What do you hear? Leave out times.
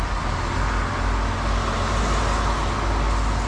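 Volvo semi-truck's diesel engine idling, heard from inside the cab as a steady low drone.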